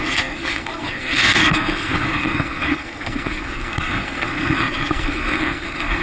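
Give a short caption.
Stand-up paddleboard paddle dipping and pulling through calm river water, with splashing and dripping in swells, and a few sharp knocks.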